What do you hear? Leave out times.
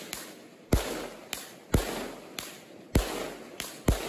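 Aerial fireworks going off.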